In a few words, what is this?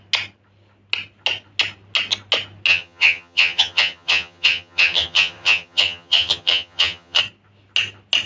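lorikeet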